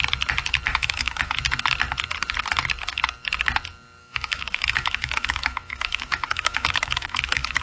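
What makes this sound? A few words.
mechanical keyboard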